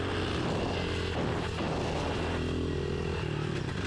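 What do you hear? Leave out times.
Small pit bike engine running under way, revving up and easing off repeatedly with the throttle as the bike is ridden across grass.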